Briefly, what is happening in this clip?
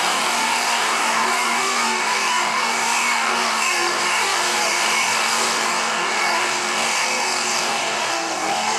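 Truck engine running loud and hard.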